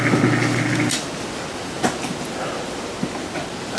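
A faint low electric hum is switched off with a sharp click about a second in, followed by a few faint small clicks.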